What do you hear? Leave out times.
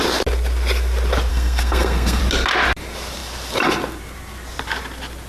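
Leather sole of a Lucchese cowboy boot being pried and pulled away from the welt by hand and with pliers.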